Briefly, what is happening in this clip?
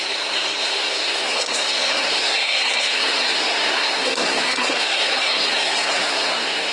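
A Talent diesel multiple unit approaching and passing over the level crossing.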